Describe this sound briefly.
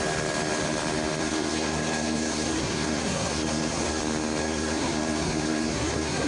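Beechcraft King Air 200's twin PT6A turboprop engines running as the plane taxis, a steady high turbine whine over the propellers' drone.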